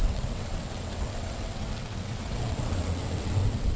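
Wind buffeting the microphone of a camera carried aloft on a weather balloon payload: a steady low rumble without a clear pitch.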